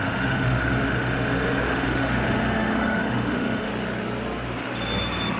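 Heavy vehicles' diesel engines running steadily on a road, a backhoe loader and a truck, with a constant low rumble. A thin high steady tone comes and goes near the end.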